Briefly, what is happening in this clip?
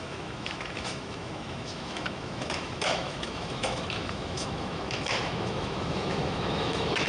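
Elevated subway train passing on the steel viaduct overhead.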